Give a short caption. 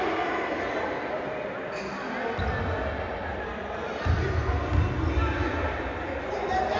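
Basketball bouncing on a hardwood gym floor, with players' and spectators' voices echoing around a large gym.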